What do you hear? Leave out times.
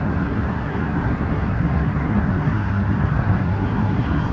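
Wind buffeting the phone's microphone: a steady low rumbling noise with no distinct events.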